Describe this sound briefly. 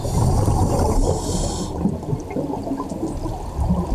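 Scuba regulator breathing and exhaled bubbles heard underwater through a phone's waterproof housing.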